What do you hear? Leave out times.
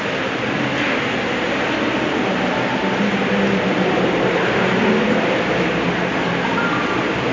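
Steady rushing background noise, as of a fan or ventilation, with faint low murmuring here and there.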